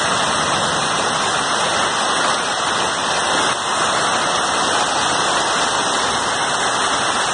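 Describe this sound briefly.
Heavy rain falling steadily on a corrugated metal sheet roof: a dense, even rush of noise.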